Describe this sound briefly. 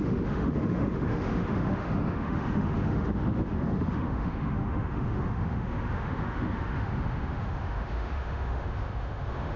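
Wind buffeting the microphone over a steady vehicle rumble.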